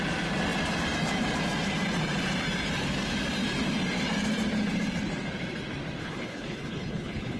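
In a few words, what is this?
freight train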